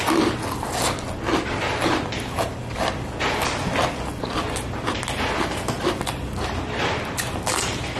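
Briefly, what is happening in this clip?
Mouth sounds of eating by hand: steady chewing with many short, crisp crunches.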